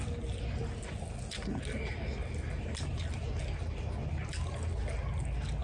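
Eating by hand: chewing and mouth sounds with a few sharp clicks, about one and a half, three and four and a half seconds in, while fingers squish and mix rice. A low steady hum underneath.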